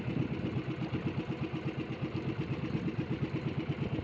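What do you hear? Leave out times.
Small outrigger boat's engine idling steadily with a rapid, even beat.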